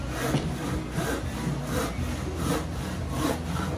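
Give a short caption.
Hand saw cutting down along the grain of an upright wooden block clamped in a bench vise. A few separate starting strokes come first.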